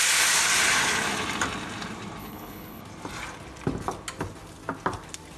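Blended tomato salsa poured into a hot pan of chicharrón in its rendered fat, hitting with a loud sizzle that dies down over about two seconds as the sauce cools the pan. Near the end, a few knocks of a wooden spoon stirring against the pan.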